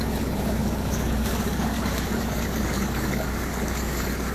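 Narrowboat's diesel engine running steadily at a constant speed.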